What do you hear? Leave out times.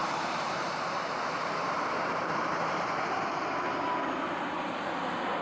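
Airbus A350-900's Rolls-Royce Trent XWB turbofans at take-off thrust as the jet climbs away, a steady, dense jet rush with a faint whine.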